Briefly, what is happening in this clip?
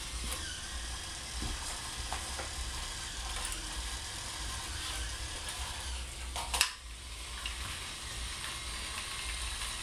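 Small plastic DC gearmotors of a Raspberry Pi differential-drive robot running with a steady gritty whirr. A few sharp clicks or knocks stand out.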